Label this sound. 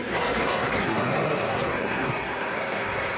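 whale splash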